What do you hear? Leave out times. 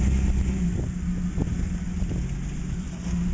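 Rock-crawler buggy's engine working under load as it climbs boulders, revving up and easing off several times.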